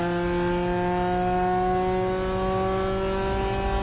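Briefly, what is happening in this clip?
Race car engine heard from inside the stripped cockpit, pulling hard in gear with its pitch slowly climbing.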